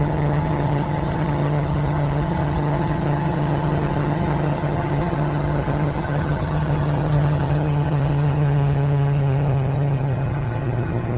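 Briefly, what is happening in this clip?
Suzuki GSR 750's inline-four engine under way, heard from the rider's seat.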